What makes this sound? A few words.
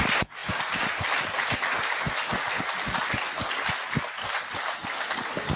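applause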